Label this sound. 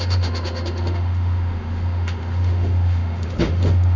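scratch-off ticket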